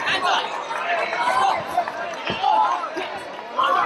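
Several voices shouting over one another at a live cage fight, the unintelligible yelling of cornermen and crowd, with a couple of sharp thuds from the fight.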